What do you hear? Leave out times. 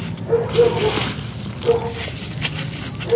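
Dry rice hull and leaves rustling and crunching as a gloved hand presses the mulch around a potted plant, with handling knocks.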